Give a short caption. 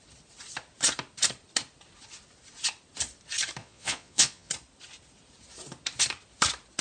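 A deck of tarot cards shuffled by hand, overhand.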